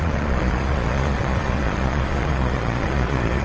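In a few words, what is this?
truck engine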